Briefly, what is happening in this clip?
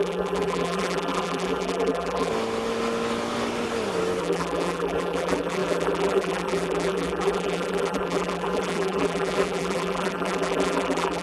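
Mazda race car's engine heard from inside the cockpit, running hard at high revs under power with the note slowly climbing.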